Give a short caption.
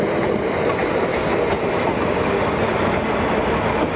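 Greater Anglia Stadler FLIRT multiple unit running past a station platform: the steady rumble and rush of the train's wheels on the rails.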